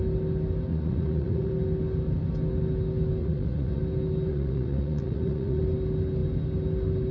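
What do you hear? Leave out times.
Airliner cabin noise after landing: the jet engine under the wing runs steadily at low power, a constant deep rumble with a steady hum on top, as the plane rolls along on the ground.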